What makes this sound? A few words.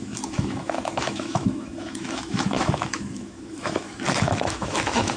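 plastic packaging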